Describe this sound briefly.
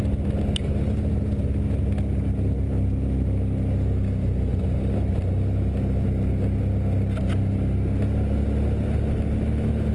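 Can-Am Outlander XT ATV engine running steadily at trail speed under the rider.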